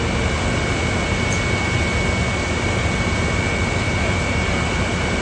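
Steady heavy drone of fire appliance engines running the pumps that feed a water jet, with a thin, constant high whine over it and no break in the noise.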